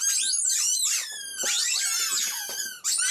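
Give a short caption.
Rubber squeaky chickens squawking as they are stepped on, many shrill squeals overlapping one after another, each sliding in pitch.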